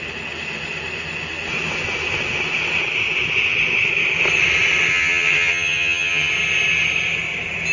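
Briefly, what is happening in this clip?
N scale model train running with a Tomix track-cleaning car.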